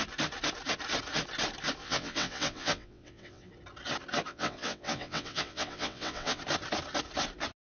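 White daikon radish being grated on a stainless steel box grater: repeated rasping strokes, about four a second, with a pause of about a second near the middle. The strokes stop abruptly near the end.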